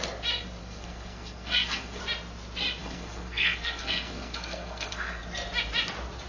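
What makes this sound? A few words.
finch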